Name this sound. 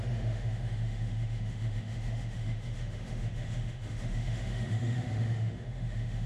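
car engine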